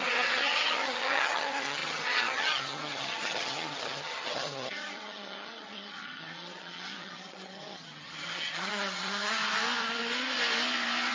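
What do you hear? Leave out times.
Several autocross touring cars racing on a dirt track, their engines revving hard with many engine notes rising and falling over one another.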